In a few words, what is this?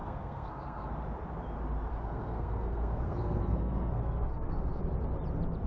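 propeller aircraft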